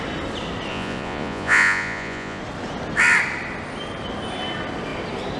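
A crow cawing twice, two short harsh calls about a second and a half apart, over steady background noise.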